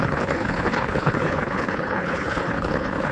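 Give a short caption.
Radio-controlled car driving over pavement: a loud, unbroken crackling rattle of tyres and drivetrain, with a faint steady whine underneath.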